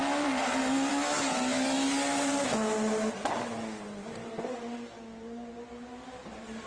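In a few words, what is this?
rally car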